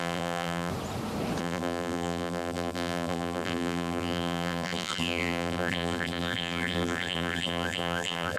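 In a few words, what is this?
wild turkey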